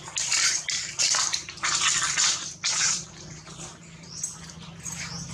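Long-tailed macaque biting and chewing ripe mango up close: a run of wet smacking and squelching mouth noises for about two and a half seconds, then quieter.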